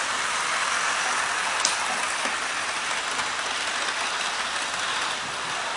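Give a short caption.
Model railway trains running on the track.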